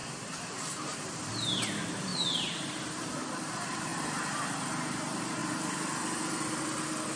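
Two short, high animal calls about one and a half seconds in, half a second apart, each sweeping quickly down in pitch, over a steady low background hum.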